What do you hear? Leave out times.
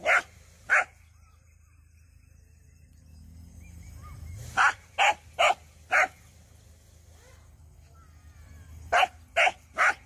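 A dog barking at a turtle, short sharp barks in clusters of up to seven with pauses between, some two dozen barks in all.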